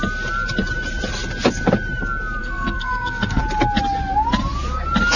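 Police car siren on a slow wail, its pitch falling and rising again about every five seconds, over a steady high tone that stops about two-thirds of the way through. Two sharp knocks come a little past a second in, and an engine rumble runs beneath.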